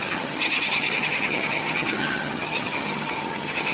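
Arteza Expert coloured pencil shading on colouring-book paper: faint, rapid back-and-forth scratching strokes, with a short break just after the start.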